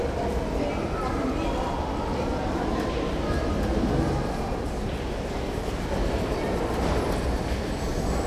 28.06.2009 16:50, ostbahnhof entry hall, coversation at the waiting room about various aspects of life (& death)